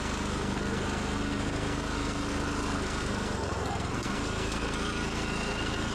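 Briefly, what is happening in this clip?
Tractor engine running steadily while driving along.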